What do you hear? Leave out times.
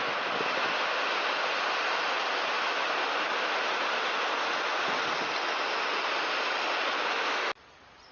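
Heavy rain with runoff pouring off a roof edge and splashing onto the ground: a steady, loud rush of water. It opens with a moment of wind buffeting the microphone in the rain.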